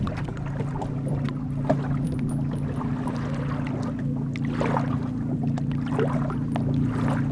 Molėtai, Lithuania, lake Bebrusai, boats
boats swaying at the shore of the lake...